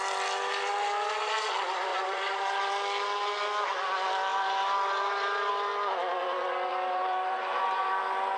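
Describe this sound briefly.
Racing car engines at full throttle, pitch climbing through each gear and dropping sharply at every upshift, several gear changes in a row.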